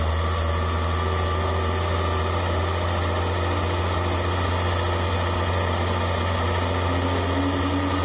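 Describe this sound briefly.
A car's engine.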